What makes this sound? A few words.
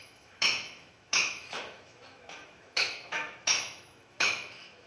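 metal clank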